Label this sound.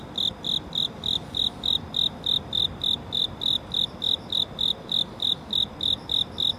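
cricket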